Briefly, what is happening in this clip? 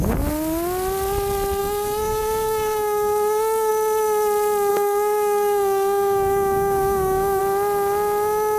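A DRQ250 250-size quadcopter's brushless motors and propellers whining, heard from on board.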